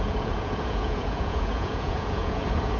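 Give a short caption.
Northern diesel multiple unit idling at a station platform.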